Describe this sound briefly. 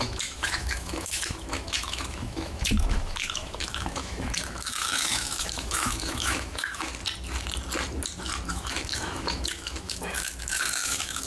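A person biting and chewing crispy fried pork tail, with many short crunches throughout.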